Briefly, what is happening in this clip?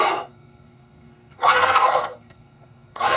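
Yacht Controller YAMAS electro-hydraulic shift actuators cycling the transmission shift cables in and out of gear.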